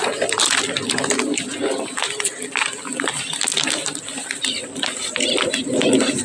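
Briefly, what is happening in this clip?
Footsteps crunching steadily on a gravel dirt road, with doves cooing in the background.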